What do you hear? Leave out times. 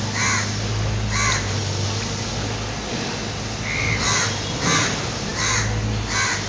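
Crows cawing.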